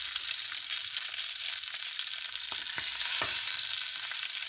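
Steady sizzling and crackling from pork cooking in a baking tin over hot charcoal in a range firebox, as water-soaked hickory chunks are added. A few sharp clicks stand out, the loudest about three seconds in.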